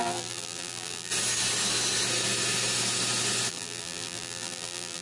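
Workshop power tool running steadily: an even hiss with a low hum underneath that stops near the end.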